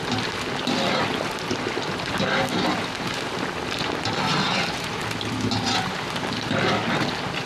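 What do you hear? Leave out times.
Cubed raw potatoes dropped into hot deep oil in a large pot.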